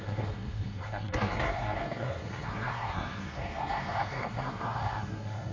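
A person's voice, with pitch rising and falling, over a steady low vehicle rumble. There is one sharp knock about a second in.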